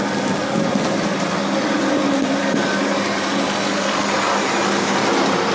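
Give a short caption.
Small electric model train running along the layout's track.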